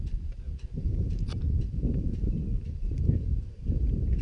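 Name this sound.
wind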